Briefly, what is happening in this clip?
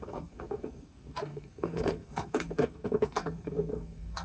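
Two small handbags being handled and moved about: scattered rustles and light clicks of leather, straps and metal hardware, with short soft knocks throughout.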